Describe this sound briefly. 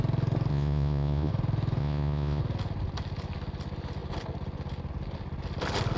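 Small motorcycle engine running as the bike rides along.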